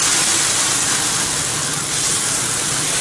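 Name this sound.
sizzling batter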